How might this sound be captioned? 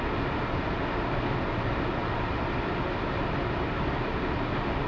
Sound effects > Objects / House appliances
Air purifier humming noise
Recording of an air purifier on the highest setting.
drone, electrical